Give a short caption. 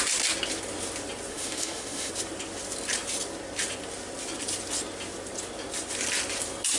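Fresh corn husks being pulled and torn off the ears by hand.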